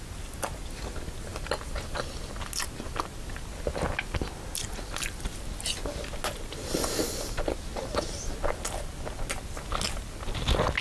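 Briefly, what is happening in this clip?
A person eating close to the microphone: chewing and biting on a curried boiled egg, with many short sharp mouth clicks and smacks scattered through.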